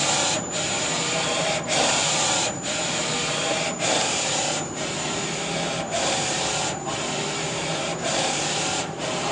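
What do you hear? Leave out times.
NC-610A flatbed textile inkjet printer's print carriage sweeping back and forth over a T-shirt.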